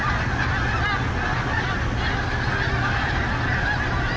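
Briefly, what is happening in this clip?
A very large flock of snow geese calling overhead: a dense, unbroken chorus of countless overlapping honking calls, with a low steady hum underneath.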